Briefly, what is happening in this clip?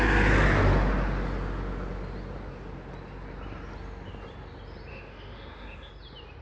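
A motor vehicle drives past.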